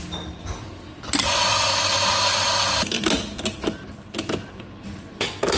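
Espresso grinder running for under two seconds, then a series of sharp metal clanks and knocks from a portafilter as it is handled, tamped and locked into the espresso machine.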